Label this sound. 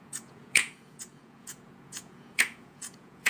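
finger snapping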